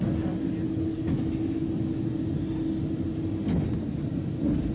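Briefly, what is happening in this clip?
Tatra T3 tram (MTTA modernisation) running, heard from inside the car: a steady hum over a low rumble.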